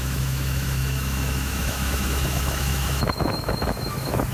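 Passenger tricycle running at steady speed: a low, even hum with wind rushing past. About three seconds in, the wind hiss drops away and a run of knocks and rattles sets in.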